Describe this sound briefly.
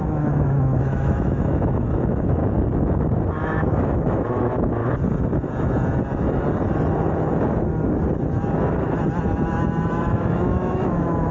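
Two-stroke racing kart engines running hard at speed, the engine note rising and falling as the throttle comes on and off.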